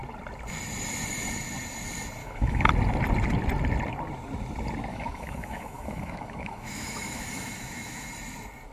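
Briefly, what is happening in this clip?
Scuba diver breathing through a regulator underwater.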